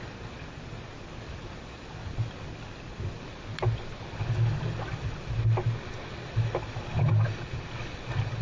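Choppy waves slapping and thudding irregularly against the hull of a bass boat, over a steady wash of water. There is a single sharp knock about three and a half seconds in.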